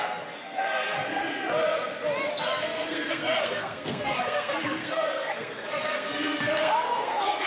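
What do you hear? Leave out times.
Basketball game on a gym court: the ball bouncing, sneakers squeaking in short rising-and-falling chirps, and voices of players and crowd echoing through the hall.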